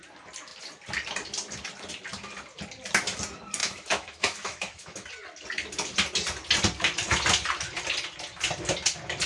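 Live lele catfish thrashing and writhing in shallow water in a tub: a dense, irregular patter of wet slaps and splashes that starts about half a second in and grows busier and louder about five and a half seconds in.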